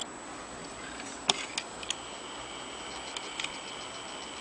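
Scattered small metallic clicks and ticks from an antique French mantel clock movement held in the hand, often in pairs about a quarter second apart, the sharpest about a second in.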